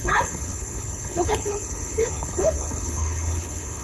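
Steady high-pitched insect drone, with four short rising calls over it.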